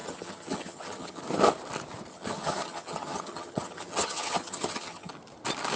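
Plastic bags crinkling and rustling in irregular bursts as they are handled and pulled from a leather pouch, with soft rubbing of the leather and cloth.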